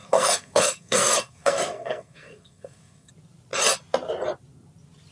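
Serrated knife on a plastic cutting board while dicing Roma tomatoes: a quick run of short cuts and scrapes in the first two seconds, then two more about four seconds in.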